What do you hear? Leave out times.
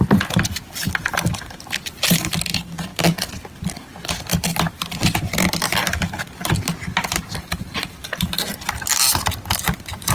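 Close handling noise of fingers wrapping black electrical tape around a crimped wire splice: irregular small clicks and rustles, with a few short rasps.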